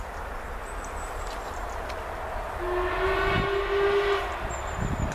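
Whistle of an approaching LMS Stanier Black 5 steam locomotive: one steady blast of about a second and a half, a little after two and a half seconds in, over a low outdoor rumble.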